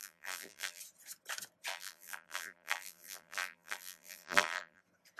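A tarot deck being shuffled by hand: a quick, even run of papery swishes, about three or four a second, with one louder slap about four and a half seconds in.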